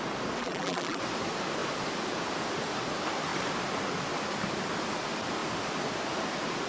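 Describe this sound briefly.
Steady rushing of a shallow river flowing over rocky rapids, an even unbroken water noise.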